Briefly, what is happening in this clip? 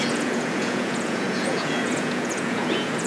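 Outdoor ambience: a steady background hiss with small birds chirping now and then.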